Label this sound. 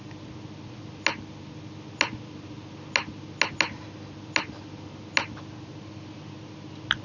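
mouse click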